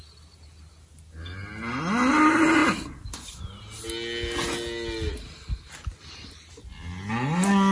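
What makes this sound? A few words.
calf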